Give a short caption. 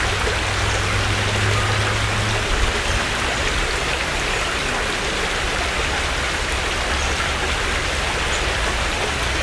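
Steady, even hiss of creekside outdoor ambience, with a low rumble underneath.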